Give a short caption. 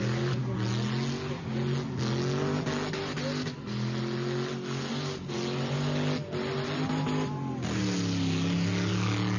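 Nissan Tsuru race car's engine revved hard again and again, its pitch climbing and dropping repeatedly with short sharp breaks between pulls.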